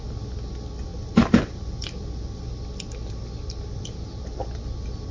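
Two sharp clicks in quick succession about one and a half seconds in, with fainter scattered ticks, as a metal spoon scoops and scrapes the flesh of a ripe bitter melon (ampalaya) during eating.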